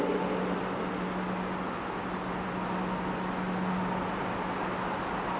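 Steady rushing noise and a constant low hum from an ICE 3 high-speed electric train running away along curved track.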